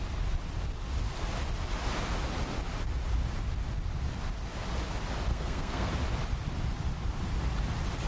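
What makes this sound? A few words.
ocean waves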